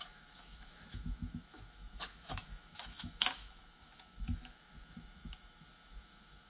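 Light, irregular metallic clicks and knocks as a VW Type 1 generator is handled and worked loose in its generator stand, with one sharper click about three seconds in.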